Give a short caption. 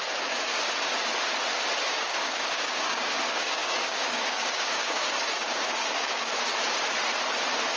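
Steady rain falling, an even hiss dotted with the fine ticks of single drops landing, unchanging in strength.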